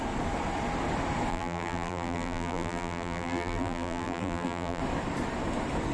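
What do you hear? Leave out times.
Interior running noise of a Tokyo Metro 6000 series electric train at speed: a steady rumble of wheels on rail.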